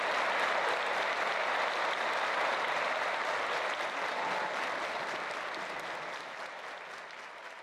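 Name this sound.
applause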